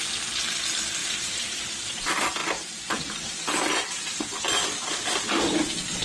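Brook trout frying in butter in a cast-iron skillet, a steady sizzle throughout. From about two seconds in come several short, sharp clinks and clatters.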